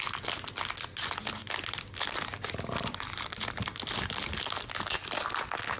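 Foil wrapper of a Pokémon trading-card booster pack crinkling in the hands and being torn open, a dense run of irregular crackles.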